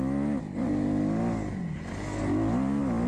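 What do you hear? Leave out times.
Kawasaki KX250F single-cylinder four-stroke motocross bike ridden hard, its engine revving up and dropping back again and again through throttle runs and gear changes.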